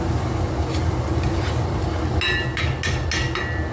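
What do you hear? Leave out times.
Spatula stirring chopped onions in oil in a metal cooking pot, over a steady low hum.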